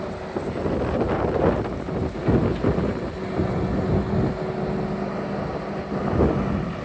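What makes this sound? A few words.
skid steer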